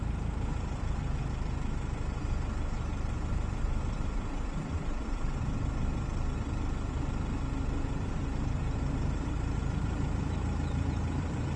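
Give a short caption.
Car engine idling steadily, a low hum with a held tone.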